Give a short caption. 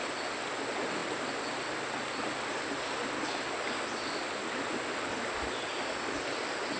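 Steady rush of a shallow river flowing.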